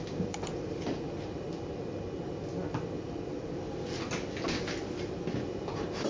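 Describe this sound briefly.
Kitchen handling sounds.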